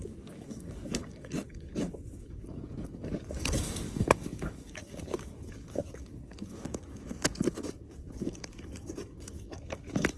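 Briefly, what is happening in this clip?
A tiger biting and chewing raw meat, with wet crunching and many short sharp clicks.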